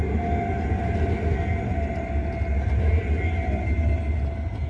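CAF Urbos low-floor tram passing close by: a steady low rumble of wheels on rail with a thin steady whine on top, easing slightly near the end.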